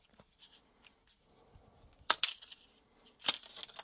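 Hard plastic handling noises from a black DJI camera extension rod being turned and worked in the hands: light rubbing and small clicks, with two sharp clicks a little over a second apart near the middle and end.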